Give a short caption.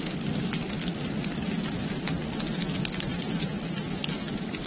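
Steady light rain falling in woodland: a soft hiss of rainfall with many scattered single drops ticking close by.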